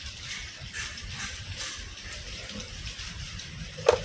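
Low steady background hiss, then a sharp click about four seconds in as the tension knob of a MIG welder's wire feeder is swung down to clamp the pressure arm onto the welding wire.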